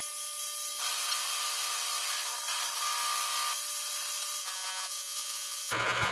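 Milling machine end mill cutting a flat along a steel rebar barrel: a steady hiss of the cut over the even whine of the spindle motor.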